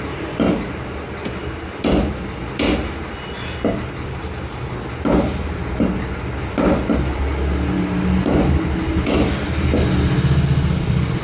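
Meat cleaver chopping raw chicken on a thick wooden log chopping block: about ten heavy chops at an uneven pace.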